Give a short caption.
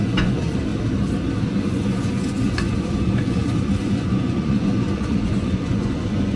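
Steady hum of a running kitchen appliance motor, with a few sharp clicks scattered through it.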